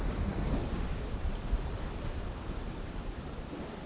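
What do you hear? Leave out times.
Wind buffeting the microphone over the steady wash of the sea around the pier's legs.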